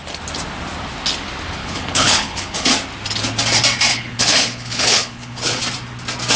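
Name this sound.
clatter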